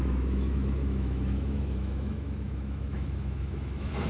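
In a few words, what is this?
truck engine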